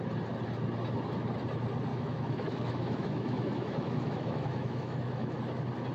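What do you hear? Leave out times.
Steady running noise of a Freightliner Coronado SD122 truck with a Detroit DD15 inline-six diesel, a constant low drone with a few faint ticks.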